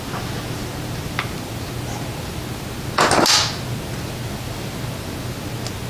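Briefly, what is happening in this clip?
Metal spring latch of a springform cake pan being released.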